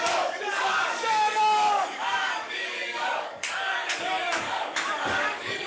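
Small wrestling crowd yelling and shouting over one another. About halfway through, a quick run of about five sharp smacks sounds over the shouting.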